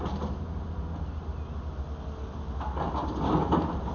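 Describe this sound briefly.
Diesel engines of several crawler excavators running with a steady low drone, over which steel buckets clank and scrape irregularly as they dig into broken concrete and rock, with a few louder crashes of debris.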